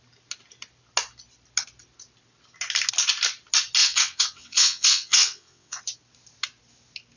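Small plastic Minecraft creeper toy figures clicking as they are handled and turned in the hands: scattered light clicks, a quick run of them about two and a half seconds in, then a string of sharper clicks.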